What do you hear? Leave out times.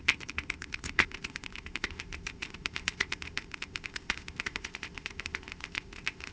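Continuous fast typing on a Monstar Gear Aqua 67 mechanical keyboard with a transparent housing and clear keycaps.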